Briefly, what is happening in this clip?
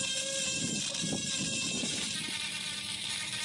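Small handheld electric power tool running with a steady whine and an abrasive rubbing on the work.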